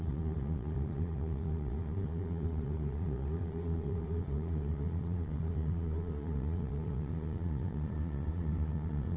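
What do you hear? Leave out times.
Cabin noise over the wing of an Airbus A320 on final approach with flaps extended: a steady low roar of its IAE V2500 turbofans and the airflow.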